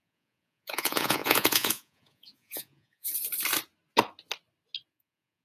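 A deck of tarot or oracle cards being shuffled by hand: a long rapid crackle of flicking cards starting about half a second in, then several shorter bursts and a few sharp clicks as the cards are worked together.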